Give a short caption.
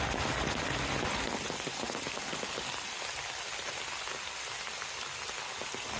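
Steady rain pattering on tree foliage and fallen autumn leaves.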